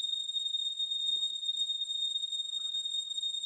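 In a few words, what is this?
buzzer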